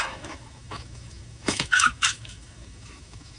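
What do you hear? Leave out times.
Paper and cardstock pieces being handled and shifted on a desk.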